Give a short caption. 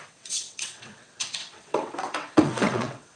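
Irregular knocks and clatters of equipment being handled and moved.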